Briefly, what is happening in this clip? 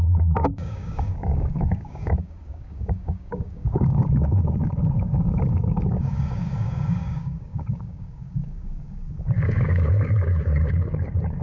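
Scuba diver breathing through a regulator, heard underwater through the camera housing: a short hiss as each breath is drawn.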